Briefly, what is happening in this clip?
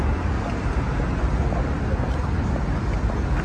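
City street ambience: a steady wash of traffic noise.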